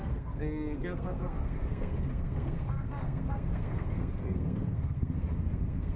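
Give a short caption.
Steady low rumble of a bus engine heard from inside the passenger cabin, with voices over it.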